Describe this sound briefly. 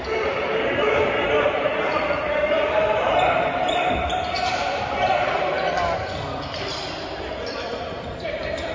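A basketball being dribbled on a hardwood gym floor, the bounces echoing in the large hall, over a steady background of spectators' and players' voices.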